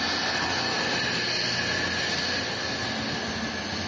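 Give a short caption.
SKPL passenger train pulling out of the station.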